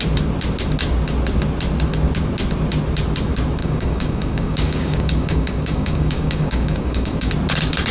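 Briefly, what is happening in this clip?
Long fingernails tapping rapidly on a hard speckled countertop.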